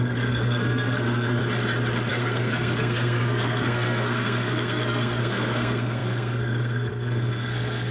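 Bandsaw running with its quarter-inch blade mounted backwards: a steady electric-motor hum, with the rasp of a grinding stone held against both sides of the moving teeth to grind down the tooth set. The sound comes in suddenly just after the start and then holds steady.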